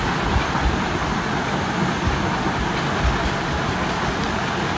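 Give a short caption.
Steady rushing background noise with a low rumble, and a few soft low thumps.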